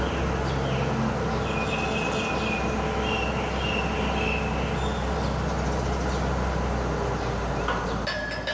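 Boat travel lift's engine running steadily with a deep hum, and a high, wavering squeal from about one and a half seconds in that lasts a few seconds. The engine note drops near the end, with a few clicks.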